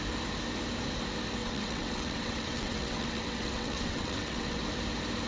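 Steady low machine hum with a hiss from kitchen appliances, while an omelette cooks over a lit gas burner; a short click right at the start.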